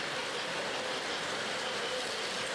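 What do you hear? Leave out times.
O-gauge model steam locomotive running past on three-rail track.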